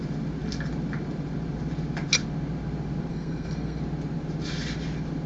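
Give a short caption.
A small cat-food can knocked and scraped on a hard floor as a cat paws and bites at it trying to open it, giving a few scattered clicks and scrapes.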